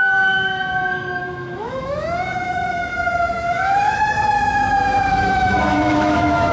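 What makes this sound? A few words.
siren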